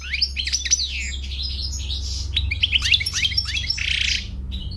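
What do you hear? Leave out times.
European goldfinch singing.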